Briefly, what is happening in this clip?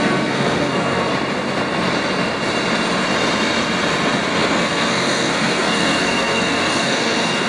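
Helicopter running on the ground with its rotor turning.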